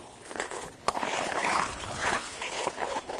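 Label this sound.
ice skates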